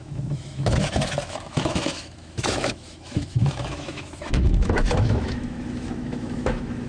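Kitchen handling sounds: bottles and containers being knocked and clattered as they are taken from a cabinet and the refrigerator door. From about four seconds in, a steady low hum joins in, with a few more knocks.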